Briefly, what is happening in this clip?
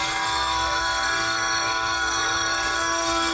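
DIY CNC router spindle motor speeding up in steps toward its 24,000 RPM top speed.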